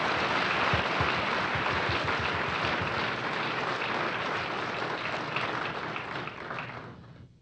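Audience applauding, a steady patter of many hands that fades and stops about six and a half seconds in.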